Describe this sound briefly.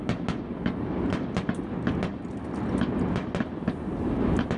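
Aerial fireworks shells bursting.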